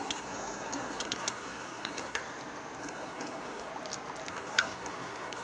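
Gelatin mixture being stirred in a pot on the stove, with light, irregular clicks and ticks of the stirring utensil against the pot over a faint steady hiss.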